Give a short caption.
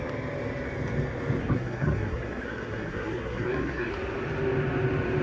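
Running sound of a Tokyu 9020 series electric train heard from inside the car: the whine of its Mitsubishi full-SiC MOSFET VVVF inverter motor drive falls slowly in pitch as the train slows. Beneath it runs the rumble of wheels on rail.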